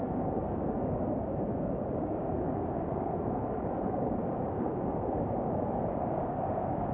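Snowstorm wind blowing as a steady, deep rushing noise, even in level throughout.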